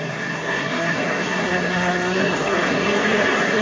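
Hand-cranked forge blower whirring steadily, its hum rising slightly in pitch partway through, forcing air into a coal fire to bring it up to heat.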